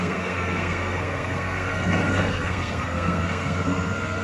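Diesel engine of a Caterpillar 140 VHP Plus motor grader running as the machine drives slowly away: a steady drone.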